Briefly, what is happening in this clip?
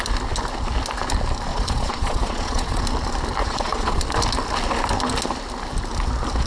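Mountain bike riding along a dirt and gravel forest track: the tyres roll over the loose surface and the bike rattles, with an uneven low rumble of wind on the microphone.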